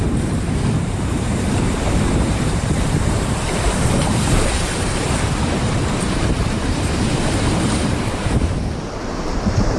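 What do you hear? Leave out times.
Whitewater of a small creek rapid rushing around a kayak, with wind rumbling on the microphone.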